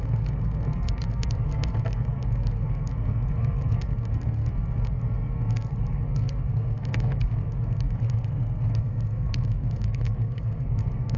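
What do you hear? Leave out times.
Wind rushing over a bicycle-mounted camera's microphone while a road bike rides at speed on asphalt: a loud, steady low rumble with scattered small clicks and rattles.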